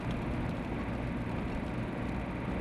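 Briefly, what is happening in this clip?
Steady car engine and tyre noise heard from inside a moving car cruising along a road.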